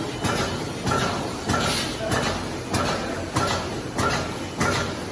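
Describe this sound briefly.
Automatic bag-making machine running.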